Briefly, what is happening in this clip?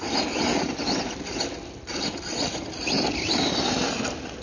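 Redcat Volcano EPX RC truck with a 3500KV brushless motor on 3S being driven hard over loose dirt and gravel: tyres scraping and spitting gravel as the truck speeds up and slows, in uneven loud surges.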